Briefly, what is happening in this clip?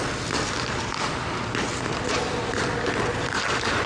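Hockey skates carving and scraping across rink ice, with irregular sharp clicks and knocks of the blades and the stick striking the ice.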